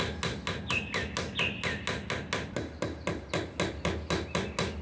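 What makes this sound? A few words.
knocking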